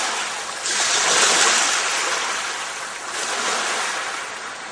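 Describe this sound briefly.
Ocean surf: waves rushing in.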